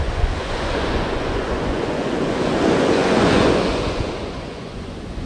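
Ocean surf washing up a sandy beach: a wave swells to its loudest about two and a half to three and a half seconds in, then eases off as it recedes. Wind buffets the microphone underneath.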